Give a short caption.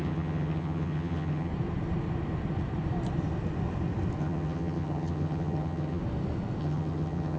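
Boeing 747-400 jet engines and rushing air heard inside the passenger cabin during the climb after takeoff: a steady deep noise with a faint high whine over it, and a couple of faint clicks.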